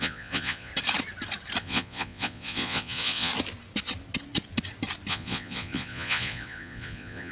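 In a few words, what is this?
digging bar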